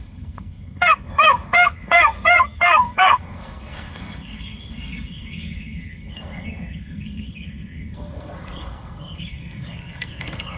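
A run of seven loud turkey yelps, about three a second, each note arching up and down in pitch. Faint songbird chirps follow.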